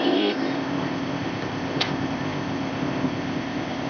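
A steady low hum, with a single light knock about two seconds in as a metal baking pan is handled on a gas stovetop.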